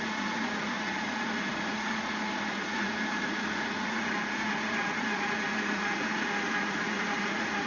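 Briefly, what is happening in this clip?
Vitamix blender motor switched on with a thick, fibrous load of beets and vegetables.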